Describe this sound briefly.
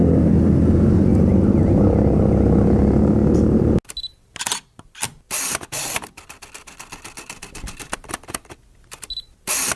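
Motorcycle riding noise.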